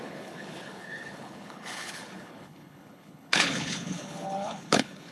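Skateboard on concrete: a sudden loud rush of wheel noise about three seconds in as the skater goes off the ledge, then a single sharp clack of the board landing about a second later, with a brief shout just before it.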